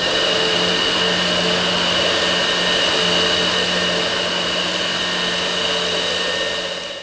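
Dyson 360 Vis Nav robot vacuum cleaning: a steady whir of its suction motor with a constant high whine, cutting off sharply about six and a half seconds in.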